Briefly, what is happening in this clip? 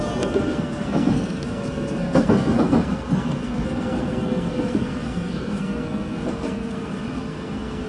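Electric train running, heard from inside at the front of the car: a steady rumble with wheels clacking over rail joints and points several times, and a motor whine that slowly falls in pitch as the train slows toward a station.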